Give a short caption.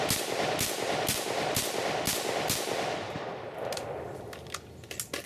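Semi-automatic FG42 replica rifle in 8mm Mauser firing Romanian steel-case surplus ammo.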